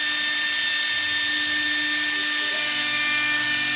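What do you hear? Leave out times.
CNC wood copy lathe's motor-driven cutter milling a spiral twist into a turning wooden baluster: a steady high whine over a dense noise of cutting.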